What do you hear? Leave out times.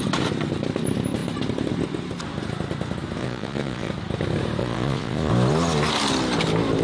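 Trials motorcycle engines being blipped in short rises and falls of revs, over a rattle of tyres and chassis clattering on rock.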